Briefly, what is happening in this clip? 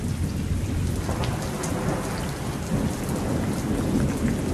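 Heavy rain falling steadily with thunder.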